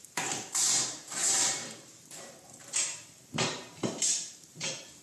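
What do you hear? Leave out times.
Kitchen handling noises: a string of short knocks, clatters and scrapes of cookware and utensils being moved about.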